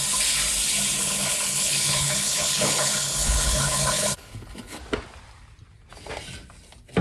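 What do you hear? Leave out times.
Handheld shower head spraying water onto a tiled shower floor: a steady rush with a low hum underneath, as the newly fitted shower valve is run.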